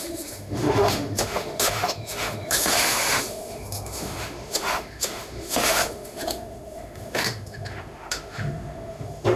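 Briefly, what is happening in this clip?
A spoon stirring and scraping a crumbly crumb mixture in a stainless steel bowl: irregular gritty scrapes with a few sharp clinks of the spoon against the metal.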